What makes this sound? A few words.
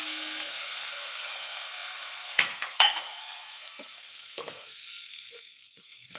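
sizzling pan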